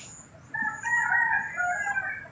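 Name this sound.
rooster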